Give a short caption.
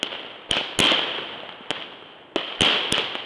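Consumer firework battery (cake) firing shot after shot.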